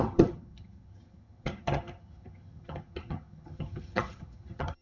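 Metal individual throttle bodies handled and fitted together on a workbench: a run of sharp clunks and clicks as the parts are set down and pushed into place, three close together at the start and more scattered through the rest, cutting off abruptly near the end.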